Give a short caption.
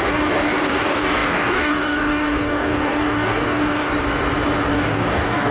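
Jet engines of a Korean Air Boeing 777-200ER on final approach, coming in low overhead: a loud, steady jet noise.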